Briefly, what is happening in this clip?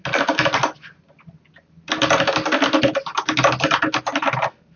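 Typing on a computer keyboard.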